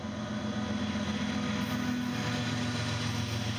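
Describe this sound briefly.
Freight train of covered hoppers and tank cars rolling across a steel railway bridge.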